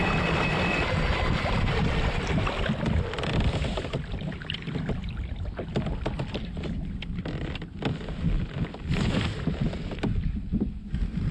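Fishing kayak under way: water rushing along the hull and wind buffeting the microphone, a dense low rumble that cuts off suddenly near the end.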